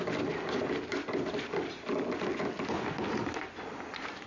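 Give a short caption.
Hand work on a car's plastic rear bumper: a busy run of clicks, knocks and rattles as its Torx screws and fittings are worked loose by hand and with a hand tool.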